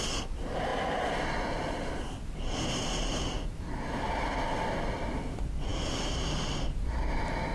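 A woman breathing slowly and deeply through the nose, about three full breaths: each a short, hissy breath followed by a longer, lower one. The sound is faint.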